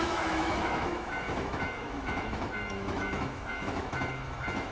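A train rushing past a level crossing while the crossing's warning bell keeps ringing its steady kan-kan beat, about three dings a second.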